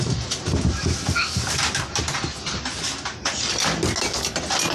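Irregular clicks and knocks of a replacement washing-machine gearbox's plastic housing being handled and pressed into place against the underside of the tub, with a faint high tone in the background near the end.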